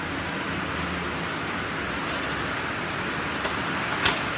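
Insects chirping in short, high, repeated calls over a quiet outdoor background, with one sharp click about four seconds in.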